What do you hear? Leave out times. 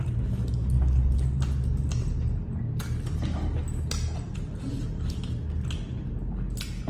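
Stacked metal bangles and rings clinking and jingling in many quick, irregular clicks as a bare hand scoops and mixes rice and curry, over close-miked chewing.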